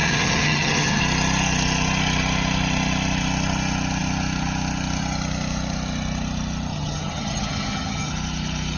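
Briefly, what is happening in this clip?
Small engine of a power weeder running steadily while its rotary tines till the soil.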